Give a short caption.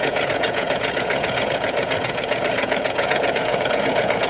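Kid Connection toy washing machine on its spin setting: the small motor whirs steadily, with the coloured plastic balls in the drum making a constant fine rattle.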